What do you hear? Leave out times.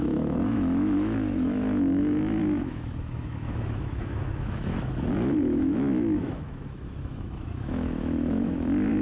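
Dirt bike engine running hard, its pitch rising and falling as the throttle is worked, with several louder revving stretches over a steady rush of noise.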